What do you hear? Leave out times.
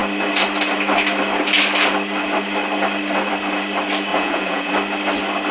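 Hoover Dynamic front-loading washing machine's drum turning with a steady motor hum while the wet laundry tumbles.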